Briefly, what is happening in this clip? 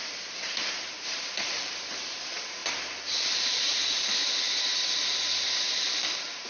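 PET bottle filling and capping line running.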